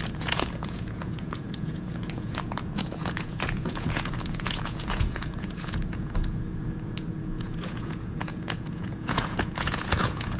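Crinkling and rustling handling noises as raw bacon slices are taken up and pulled apart, in quick irregular bursts that grow busier near the end, over a steady low hum.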